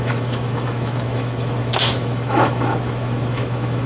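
Cooked Dungeness crab being pulled apart by hand: one sharp crack of shell about two seconds in, then a softer tearing sound, with a few faint clicks around it. A steady low hum runs underneath.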